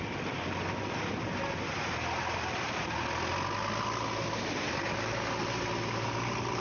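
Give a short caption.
Rushing floodwater churning through a swollen river, with a heavy engine running steadily underneath.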